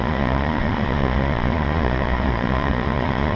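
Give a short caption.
Steady rush of airflow over the closed canopy and fuselage of an IS-28B2 glider in flight, heard from inside the cockpit as a loud, even noise with a heavy, fluttering low rumble.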